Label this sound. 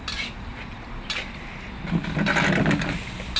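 spatula and wok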